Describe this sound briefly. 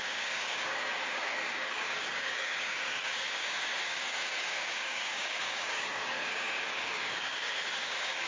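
Dyson Supersonic hair dryer running steadily, blowing air through hair and a round brush: a loud, even rush of air.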